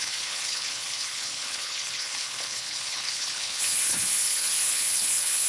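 Chicken wings deep-frying in hot oil: a steady, dense sizzle of bubbling grease. It swells a little louder for about two seconds, starting about four seconds in, with a faint low bump.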